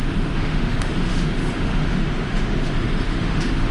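A steady, loud low rumble of background noise, with a few faint light clicks of a fork against a paper noodle cup.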